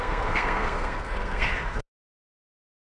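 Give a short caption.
Wind rushing over the microphone and knobby fat tires on pavement at about 40 mph, with the steady whine of a Bafang Ultra Max 1000 W mid-drive motor at full power.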